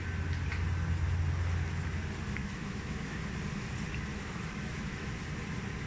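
Steady low hum of a kitchen fan running. It weakens slightly about one and a half seconds in, and there are a few faint clicks.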